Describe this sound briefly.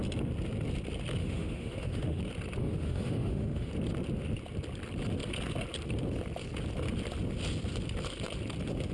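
Wind buffeting the microphone: a loud, unsteady low rumble that rises and falls throughout.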